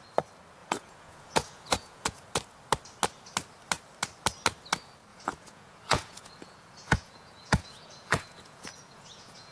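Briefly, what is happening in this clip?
Small axe chopping into a wooden billet on a stump chopping block: dozens of sharp chops at an uneven pace, some in quick runs, as the wood is split and trimmed.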